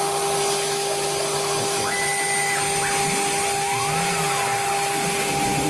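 CNC router running with a steady whine over a rushing noise, with faint rising and falling tones about midway through.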